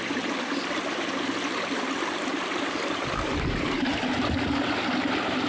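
A small stream running steadily over loose rocks as it spills into the river, with a few low bumps about halfway through.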